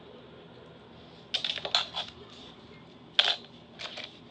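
Small plastic keychain figures with clip rings clicking and clattering as they are set down on a wooden tabletop: a cluster of clicks about one and a half seconds in, a sharper knock a little after three seconds, and a couple of light taps near the end.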